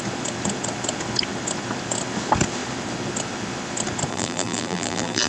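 A few scattered computer mouse and keyboard clicks: small ones early, a double click near the middle, and a sharper, louder click near the end.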